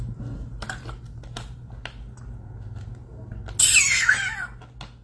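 A person drinking water from a plastic bottle: a few faint swallowing clicks, then a short loud rush of noise about three and a half seconds in.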